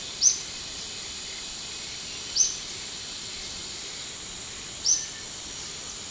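Steady high insect drone of the forest, with three short, sharp high chirps about two and a half seconds apart.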